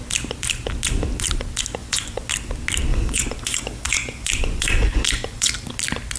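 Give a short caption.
Wet finger-sucking and licking mouth sounds close to a microphone.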